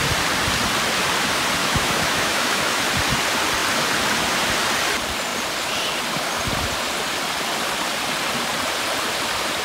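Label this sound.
stream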